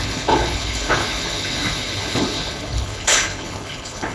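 Masala pulao sizzling and steaming softly in a pot on the stove as it cooks through, with a few light clicks and one sharper clink a little over three seconds in.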